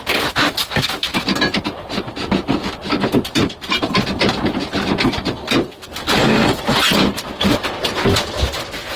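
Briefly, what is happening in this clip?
Irregular knocks, rattles and scuffs of a 50cc mini chopper being pushed up a ramp onto a metal motorcycle lift and settled into place; the engine is not running.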